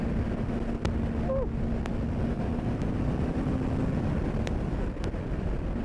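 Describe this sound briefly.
Heavy wind rush on the microphone of a Honda CBR650R ridden at high speed.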